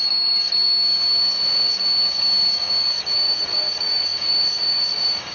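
A 2001 Pontiac Aztek GT's running 3.4-litre V6 gives a steady high-pitched whistle, while an aerosol can hisses in about a dozen short sprays around the intake plenum. The whistle is the sign of a vacuum leak, which the owner takes to be the plenum gasket.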